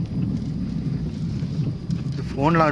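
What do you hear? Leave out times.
Steady low rumble of a car's engine and tyres heard inside the cabin while driving slowly on a rough, wet rural road.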